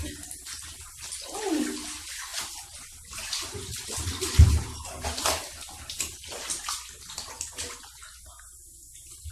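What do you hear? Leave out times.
Cola-and-water bath sloshing and splashing irregularly as a person lies down and shifts in the tub.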